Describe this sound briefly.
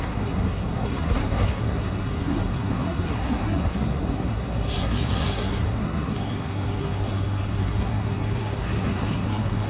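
Hino AK1J bus's diesel engine running steadily under way, with road noise, heard inside the cabin.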